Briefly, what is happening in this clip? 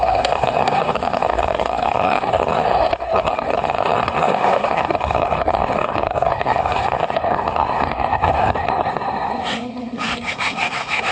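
RC car's motor whining and its tyres grinding over rough, gritty pavement, heard from on board, the whine wavering up and down with speed.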